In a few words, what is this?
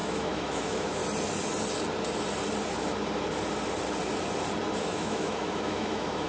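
airbrush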